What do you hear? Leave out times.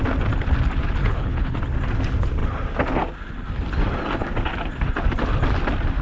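Downhill mountain bike riding down a dirt trail: heavy wind buffeting on the microphone over tyre noise, with a constant clatter of chain and frame rattling over bumps.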